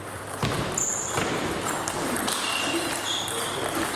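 Table tennis balls clicking and bouncing on tables and bats around a large hall, with a sharper knock about half a second in and background voices.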